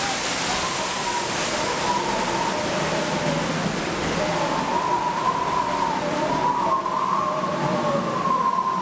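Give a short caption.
Water rushing along a log flume channel beneath a moving log boat.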